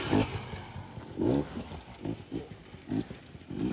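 Enduro dirt bike engine, loud as the bike passes close at the start, then revving up and down over and over as the throttle is worked through the mud.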